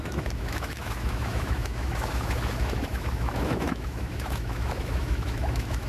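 Many fish thrashing and splashing in shallow water inside a seine net as they are grabbed by hand, a busy run of irregular splashes and slaps, over a steady low wind rumble on the microphone.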